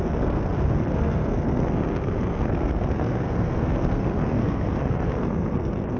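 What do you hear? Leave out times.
Heavy wind noise on a car-mounted action camera at track speed, over the car's engine and tyre noise.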